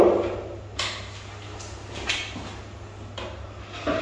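A few separate light knocks and clunks of wooden furniture panels being handled and fitted together.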